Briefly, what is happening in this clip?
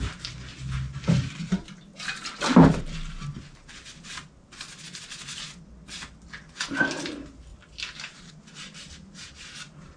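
Hands working on a clamped knife: rubbing, rustling and small clicks.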